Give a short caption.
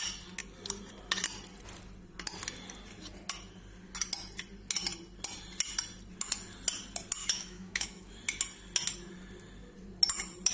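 Metal spoon clinking and scraping against the dishes as sticky candied orange peel is spooned into a glass bowl of dried fruit.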